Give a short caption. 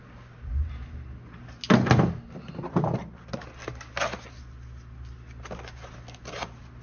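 Metal hand tools being handled: a string of separate clinks and knocks as tools are picked up and set down.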